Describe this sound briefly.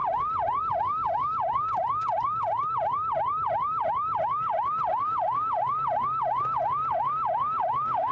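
Police car siren in yelp mode.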